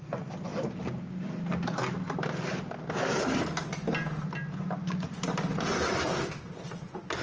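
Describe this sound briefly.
Scattered clicks, knocks and rustles of hands handling an opened CRT television's chassis and tube neck, over a steady low hum.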